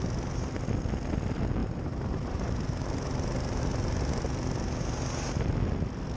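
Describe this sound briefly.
Ultralight powered parachute's engine and propeller running steadily in flight, a continuous drone mixed with a loud rushing noise.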